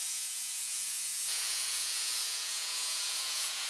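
Angle grinder grinding the plasma-cut edge of a steel plate to clean it up: a steady, loud gritty hiss whose tone shifts about one and a half seconds in.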